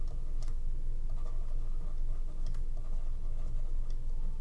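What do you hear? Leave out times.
A stylus writing on a tablet screen.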